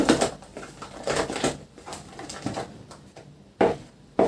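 Silicone spatula stirring and scraping whipped cream in a plastic bowl: soft, irregular, squelchy strokes, then two sharper knocks near the end.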